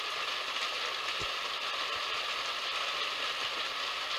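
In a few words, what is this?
rain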